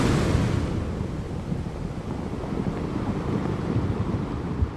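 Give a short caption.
Sea surf.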